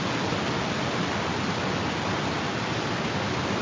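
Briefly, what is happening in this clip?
Steady rushing of flowing river water, an even hiss-like noise with nothing else standing out.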